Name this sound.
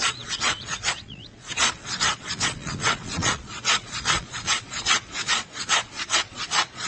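hand saw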